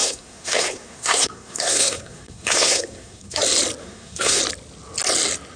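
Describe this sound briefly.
A ewe being hand-milked into a metal pail.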